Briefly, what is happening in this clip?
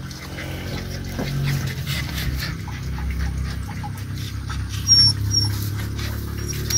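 Adult pit bull panting with her mouth open.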